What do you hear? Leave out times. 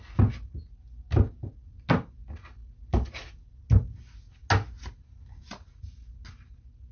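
A deck of tarot cards being handled on a table.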